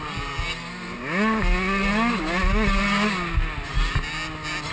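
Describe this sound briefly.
KTM 65 two-stroke dirt bike engine revving hard, its pitch climbing and dropping again and again through gear changes and throttle cuts, with wind rumble on the helmet camera's microphone.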